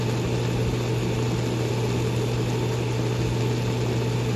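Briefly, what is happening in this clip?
Steady low mechanical hum with a faint hiss.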